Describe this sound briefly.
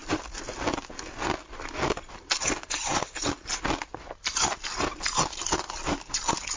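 Thin, brittle balloon ice being bitten and chewed close to the microphone: a dense, continuous run of sharp crunches and crackles as the sheets snap.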